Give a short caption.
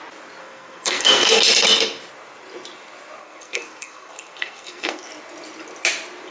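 Ice cubes clattering into a glass cup.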